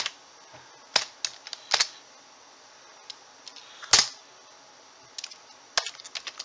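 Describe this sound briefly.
Typing on a backlit computer keyboard: quick runs of key clicks broken by short pauses, with a few single louder keystrokes.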